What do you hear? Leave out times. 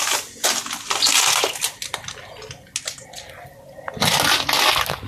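Footsteps scuffing and crunching on gritty sand and rock, in uneven bursts.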